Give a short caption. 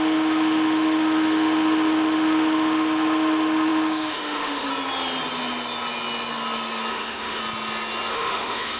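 Schwarzbau TS250A table saw running with a steady whine.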